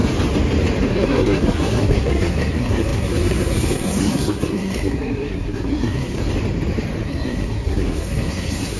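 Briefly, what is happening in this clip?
A freight train's steel wheels rolling past over the rail joints in a steady rumble and clatter, with a few brief high wheel squeals.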